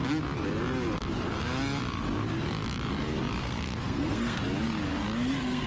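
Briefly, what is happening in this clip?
KTM dirt bike engine at race pace, its pitch rising and falling again and again as the rider revs up and shifts, with other dirt bikes running close ahead.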